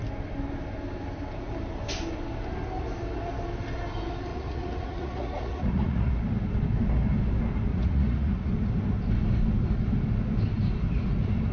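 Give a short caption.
Running noise of a moving passenger train heard from inside the carriage: a steady low rumble and rattle.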